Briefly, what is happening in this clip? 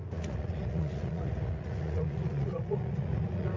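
Steady engine and road noise inside a VAZ-2120 Nadezhda minivan driving on asphalt on Forward Professional 139 mud-terrain tyres, with no marked hum from the tread.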